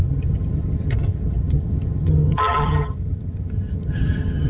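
Steady low rumble of a car's engine and road noise heard from inside the cabin. A short car-horn toot comes about halfway through.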